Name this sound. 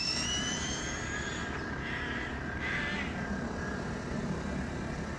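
RC car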